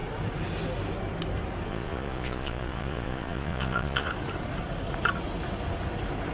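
Truck engine running slowly, a steady low hum. A few short sharp clicks come about three and a half to four and a half seconds in.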